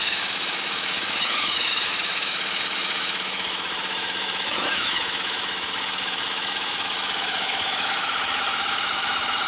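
Yamaha Serow 250 FI's air-cooled single-cylinder four-stroke engine idling steadily through its stock muffler, shortly after a one-kick cold start on a freezing morning and running smoothly.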